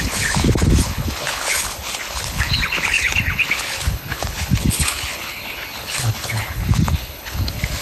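Footsteps through grass with low thumps and rustling, and a run of faint high chirps about three seconds in.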